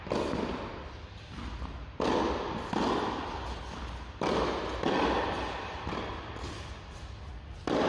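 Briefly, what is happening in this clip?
Tennis rally.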